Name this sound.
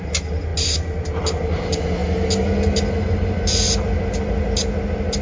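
locomotive engine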